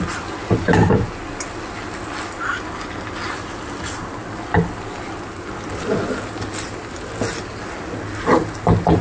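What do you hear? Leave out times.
A plastic spatula tossing stir-fried noodles in a nonstick wok.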